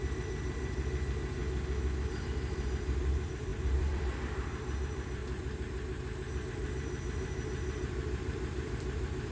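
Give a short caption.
Diesel engine of an Iveco Daily van idling steadily, heard from underneath the vehicle.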